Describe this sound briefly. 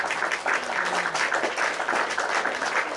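Applause.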